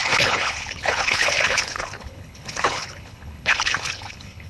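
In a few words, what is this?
water splash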